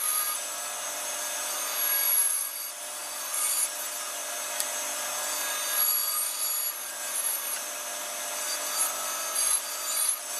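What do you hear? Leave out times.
Bandsaw blade cutting small laminated blocks of walnut and light hardwood: a steady sawing hiss that eases briefly a few times between cuts.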